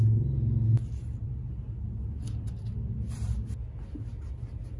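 Fingers rubbing masking tape down onto a canvas tote bag, a few soft brushing strokes over a low steady hum. The hum is louder for the first second, then drops.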